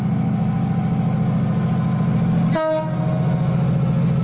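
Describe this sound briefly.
Class 68 diesel-electric locomotive's Caterpillar V16 engine working hard, a loud, steady, deep drone as it approaches and passes below.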